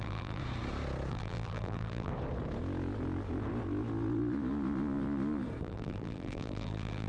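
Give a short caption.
Motocross bike engine revving up and down through the throttle as it rides the dirt track.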